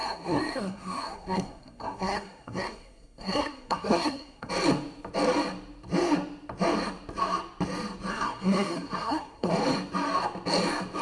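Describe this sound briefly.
Hand file rasping back and forth over the edge of a 1x4 pine cutout held in a vise, in steady repeated strokes, rounding over the sawn curved edges.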